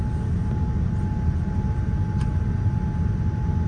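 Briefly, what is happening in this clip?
Boeing 787-9 passenger cabin during the climb after takeoff: a loud, steady roar of the engines and airflow, heaviest in the low end.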